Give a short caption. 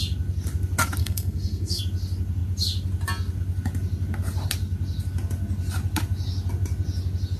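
Yellow-handled shears cutting around the edge of a thin sheet of metal, a series of short snips at irregular intervals, over a steady low hum.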